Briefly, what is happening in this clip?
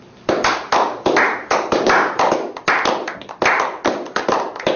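A small group of people clapping by hand.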